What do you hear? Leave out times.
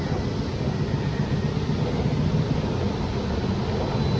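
A 1/10-scale RC rock crawler, a Toyota Land Cruiser 80 body, crawls slowly over rocks with a faint high whine from its electric motor and gears. It runs over a steady rushing background.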